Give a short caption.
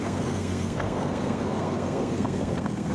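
Small motorcycle engines running at road speed during a group ride, heard from a moving bike with rushing air noise.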